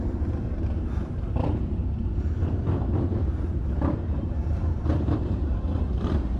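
Motorcycle engines running in a steady low rumble, with crowd chatter on top.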